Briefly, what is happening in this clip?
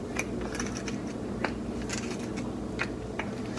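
Wooden pepper mill being twisted by hand, its grinder cracking peppercorns with irregular crackling clicks, over a low steady hum.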